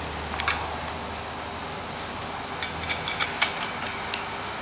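Light metallic clicks and taps as a diamond grinding wheel is fitted and screwed down onto an angle grinder that is switched off, with a small cluster of clicks about three seconds in.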